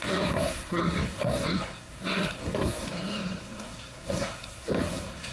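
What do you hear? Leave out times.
Pig grunting steadily.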